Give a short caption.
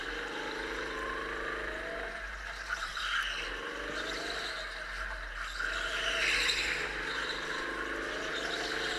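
Go-kart driven hard around a tight indoor track.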